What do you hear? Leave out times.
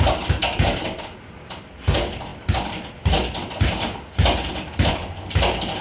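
Boxing gloves hitting a sideways double-end (kangaroo) bag in quick combinations.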